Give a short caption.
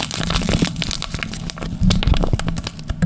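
Foil sachet crinkling and crackling continuously as hands squeeze and shake it over a cup of cereal.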